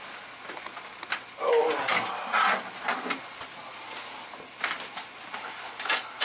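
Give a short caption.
Scattered clicks and light knocks of computer hardware being handled and set down on a cluttered desk.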